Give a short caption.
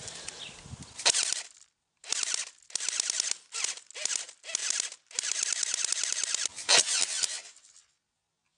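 Airsoft gun fired at close range in rapid bursts, each a fast string of sharp cracks.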